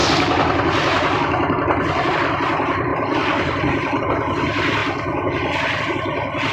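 A wooden boat's engine running steadily while the hull cuts through choppy water, with spray rushing and splashing along the side.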